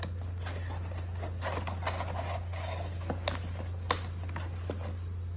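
Cardboard packaging being handled: a folded box insert is pulled and worked loose, giving scattered light clicks and scraping rustles, with one sharper click about four seconds in. A steady low hum runs underneath.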